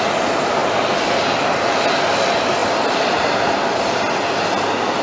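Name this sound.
aircraft engine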